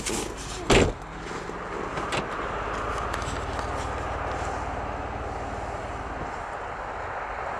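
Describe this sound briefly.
Car running, heard from inside the cabin as it turns and drives slowly.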